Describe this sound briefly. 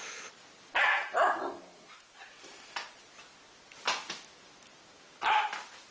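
Siberian Husky puppy barking in short, sharp barks.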